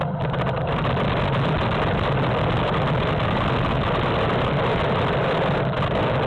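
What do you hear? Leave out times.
Loud, steady rush of wind on the camera microphone mixed with the rattle of a mountain bike descending a rough, rocky downhill trail.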